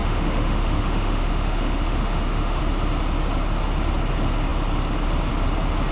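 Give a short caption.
Steady drone of a 2009 International 3300 IC CE300 school bus under way, heard from inside the cabin: its MaxxForce DT inline-six diesel engine running at an even pace, mixed with road noise.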